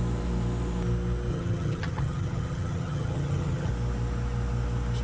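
Steady low machine hum, with a couple of faint light clicks from parts being handled about a half and one and a half seconds in.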